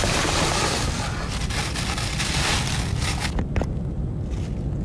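Plastic shopping bag rustling and crinkling as groceries are pulled out of it for about three and a half seconds, then quieter handling with a single sharp click.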